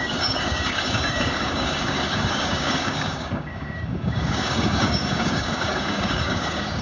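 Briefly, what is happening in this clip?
Komatsu PC210LC-10 excavator's SAA6D107E turbo diesel running low.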